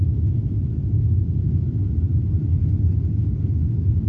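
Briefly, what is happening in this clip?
Steady low rumble of a jet airliner's passenger cabin in flight: engine and airflow noise heard from inside, even and unbroken.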